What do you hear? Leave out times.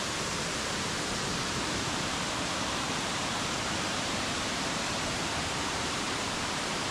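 Waterfall.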